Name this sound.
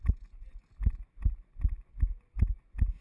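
footsteps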